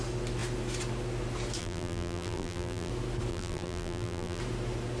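Steady low hum of room background, with a few faint light clicks scattered through it.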